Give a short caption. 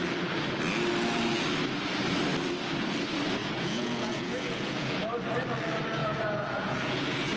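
Racing motocross bikes on an arena dirt track, engines revving up and down continuously as they lap, over a steady crowd hubbub and voices.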